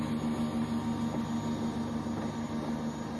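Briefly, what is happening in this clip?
WORX 40V cordless 20-inch snowblower running.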